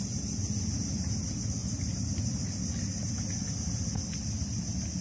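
Small boat's motor running steadily as a low rumble, under a steady high insect buzz, with a single sharp knock about four seconds in.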